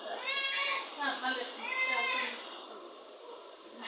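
A young child squealing twice in a high pitch, each squeal about half a second long and about a second and a half apart.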